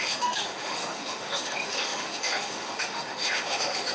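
Wire whisk stirring butter into thick red pepper coulis in a stainless steel bowl: faint, irregular ticks and clinks of the whisk's wires against the metal.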